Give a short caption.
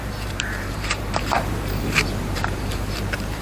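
Scattered small, sharp clicks and smacks from a cat licking and nibbling a squeezable treat held out by hand.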